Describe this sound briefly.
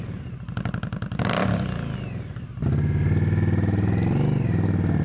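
Indian Scout Bobber's V-twin through a Jekill & Hyde aftermarket exhaust, idling and revved in two short blips.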